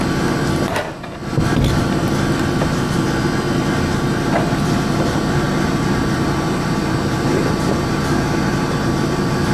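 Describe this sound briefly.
Steady machine-like hum in the room, with a few sharp clicks and knocks as plastic toy packaging, a utility knife and a die-cast model are handled on a wooden table.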